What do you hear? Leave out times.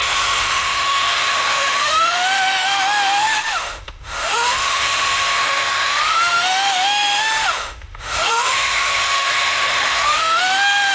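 Wild Badger Power 40V brushless cordless chainsaw with a 14-inch bar cutting through logs, a steady electric motor whine over chain noise.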